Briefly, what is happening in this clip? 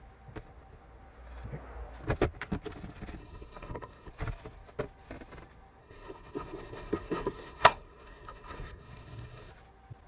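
Toothbrush scrubbing the wet plastic housing of a Hitachi TRK-3D2W cassette recorder in a basin of cleaning solution.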